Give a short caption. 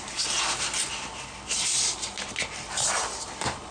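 Hands handling a DVD set's plastic disc case and discs: scattered light clicks and taps with short bursts of rustling.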